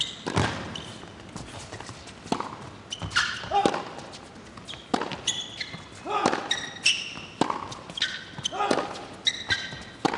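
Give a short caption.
Tennis rally on an indoor hard court.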